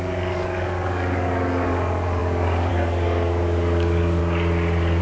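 Steady low mechanical hum with a few even overtones, growing slowly louder.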